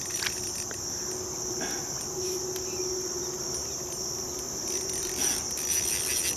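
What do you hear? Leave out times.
Steady, high-pitched chorus of insects buzzing continuously in the marsh.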